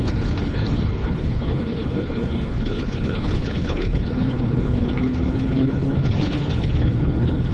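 Running noise inside a moving vehicle: a steady low rumble with rattles and clicks from the body, and a humming tone that rises slowly from about four seconds in.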